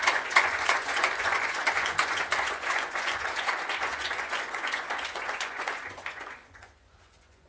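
Audience applauding, the clapping starting at once and dying away about six seconds in.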